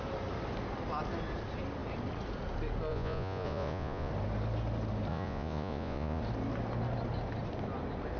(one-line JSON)
{"title": "Jindřišská, Praha-Nové Město, Česko - Prague trams and traffic", "date": "2019-07-05 17:50:00", "description": "Watching traffic in central Prague. Trams, cars, people walking and talking.\nZoom H2n, 2CH, handheld.", "latitude": "50.08", "longitude": "14.43", "altitude": "204", "timezone": "Europe/Prague"}